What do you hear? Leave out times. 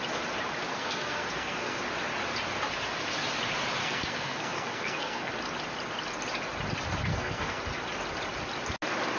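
Heavy rain falling steadily, a dense, even hiss of drops.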